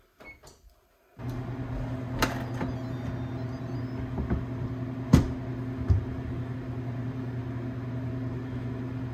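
Instant Pot electric pressure cooker lid being unlatched and lifted: a sharp click about two and a half seconds in and a louder one near six, over a steady machine hum that starts suddenly about one and a half seconds in.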